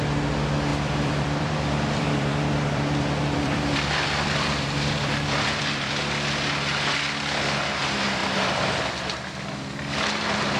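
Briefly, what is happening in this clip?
Diesel engine of a trailer-mounted wood chipper running at a steady drone.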